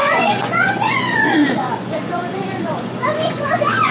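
Children's voices: talk and calls from children at play, with no other distinct sound standing out.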